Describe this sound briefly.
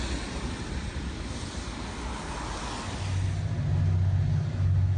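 Freight train rolling past, its car wheels clattering over the rail joints.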